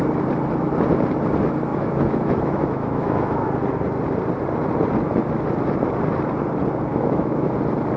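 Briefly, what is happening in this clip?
Royal Enfield Meteor 350's single-cylinder engine running at a steady cruise, with wind and road noise.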